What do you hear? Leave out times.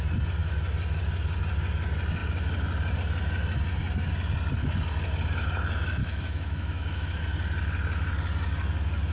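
Two GE TE33AC diesel-electric locomotives running with their V12 diesel engines giving a steady low rumble with a fast even throb as they haul a train slowly forward.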